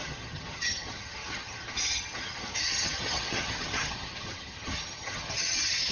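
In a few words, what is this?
freight train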